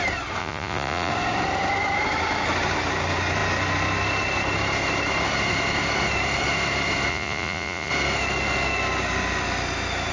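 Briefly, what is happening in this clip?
Suzuki V-Strom DL1000's V-twin engine running under way on a gravel track. Its pitch holds steady.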